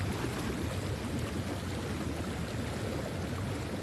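Pool water splashing and churning: a steady wash of water noise as children move about in a shallow swimming pool.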